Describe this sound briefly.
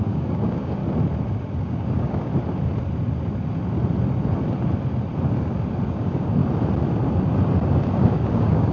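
Wind rushing over the microphone of a BMW R 1250 GS Adventure motorcycle riding a gravel road, with the bike's running and tyre noise underneath as a steady rumble.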